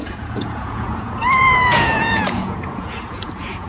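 A very young kitten, nursing from a feeding bottle, gives one high meow about a second long, starting about one and a half seconds in, its pitch falling slightly toward the end.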